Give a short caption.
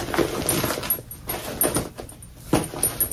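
Luxe nylon bag fabric rustling and rubbing irregularly as hands work it, pushing out the corners of the turned bag, with a few sharper clicks from the handling.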